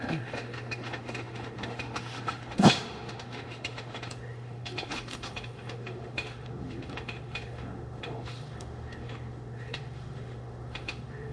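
Scattered metal clicks and clinks of bolts, hand tools and the intake manifold being fitted to a Detroit Diesel Series 60 engine, with one loud clank about two and a half seconds in. A steady low hum runs underneath.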